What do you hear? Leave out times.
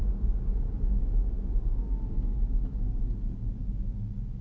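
Tyre and road noise inside the cabin of an electric Tesla Model 3 driving on a city road.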